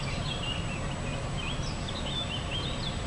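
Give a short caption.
Common pheasant chicks peeping: many short, high chirps in quick succession, over a steady low background noise.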